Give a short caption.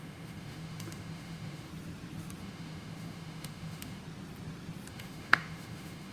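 Paintbrush dabbing and brushing paint onto a cardboard paper towel roll, faint scratchy taps over a low steady room hum.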